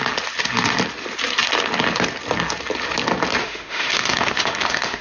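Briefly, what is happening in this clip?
Hands squeezing and crushing dry soap pieces packed with starch: dense crunchy crackling and crumbling that swells and eases with each squeeze.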